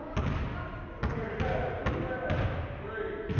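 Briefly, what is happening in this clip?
A basketball bouncing on a hardwood gym floor, about eight thuds at uneven intervals, each hanging on briefly in the large hall.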